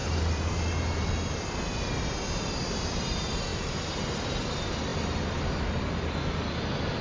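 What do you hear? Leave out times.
Quadcopter drone's propellers whining, the pitch sliding up and down as it flies, over a steady rush of wind and surf.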